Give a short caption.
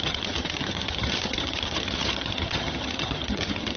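Fireworks display: multi-shot fireworks firing in quick succession, a dense, unbroken run of sharp pops and crackles.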